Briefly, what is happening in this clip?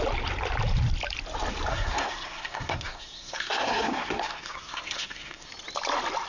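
Wooden paddle stroking through lake water.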